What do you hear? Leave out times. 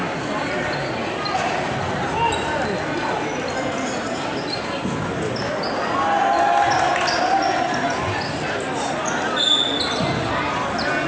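Crowd of spectators chattering in a school gym.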